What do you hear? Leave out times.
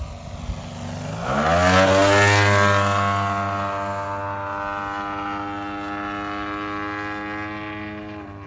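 Propeller-driven RC racer with a gas engine and a JetCat 80 turbine aboard, making a low pass.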